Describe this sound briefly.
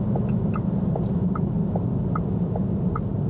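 Cabin sound of a Cupra Born electric car driving: a steady low road and tyre rumble with no engine note.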